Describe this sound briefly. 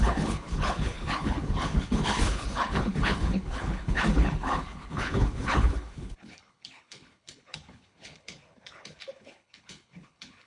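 A dog scuffling and thrashing on a mattress among pillows: loud, dense rustling and thumping of bedding.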